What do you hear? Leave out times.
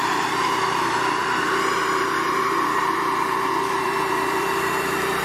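Machinery on a trailer-mounted hot-water pressure washer rig running steadily.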